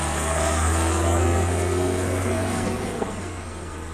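Muddy floodwater rushing over flooded ground: a steady low rumble with a hiss over it, swelling slightly in the middle and easing near the end.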